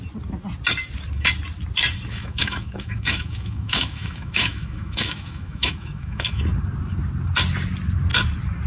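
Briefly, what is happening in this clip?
Garden hoe chopping into soil in a raised vegetable bed.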